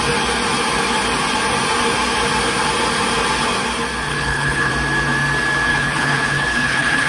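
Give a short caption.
Countertop blender running its automatic soup program, puréeing cooked carrot, apple and cashew soup.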